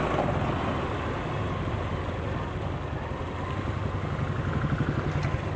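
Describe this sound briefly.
Motorcycle engine running steadily at an even pitch.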